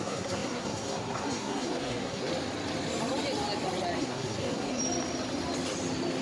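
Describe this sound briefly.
Street traffic, mostly motorbikes, running steadily past with a murmur of voices from people nearby.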